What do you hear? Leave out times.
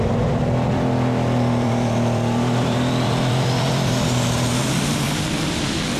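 Alcohol-burning John Deere light super stock pulling tractor engine running hard under load, its pitch climbing and wavering.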